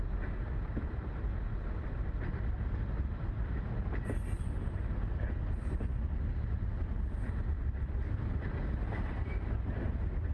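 Freight train tank cars rolling past close by, a steady heavy rumble of wheels on rail with clacking over the joints and a few brief high wheel squeals about three and a half to seven and a half seconds in.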